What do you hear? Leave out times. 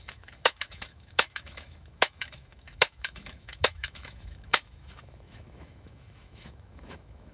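Gamo M4 TAC .177 multi-pump pellet rifle being pumped.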